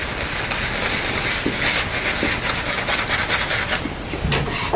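Badger-hair shaving brush swirling lather over the face, a faint continuous bristly rubbing. A couple of louder knocks come near the end.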